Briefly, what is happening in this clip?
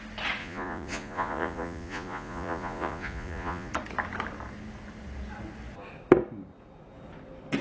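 Wooden spoons stirring strawberry soda in two glass mason jars, with many irregular light clicks and knocks against the glass over a fizzing hiss of carbonation.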